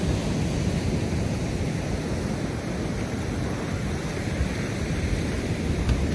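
Steady wind noise on the microphone over the wash of breaking surf on a sandy beach.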